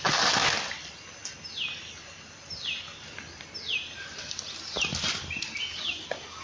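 An armful of dry leaves rustles loudly and briefly about half a second in, as it is dropped onto a compost bed. After it, a bird repeats a short falling whistle about once a second, with a few softer rustles of leaves being handled.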